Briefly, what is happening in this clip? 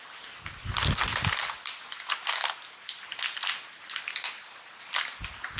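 Foil-lined plastic snack bag of corn chips crinkling and crackling as it is handled, gripped at the top and torn open. Five dull low thumps are spread through it.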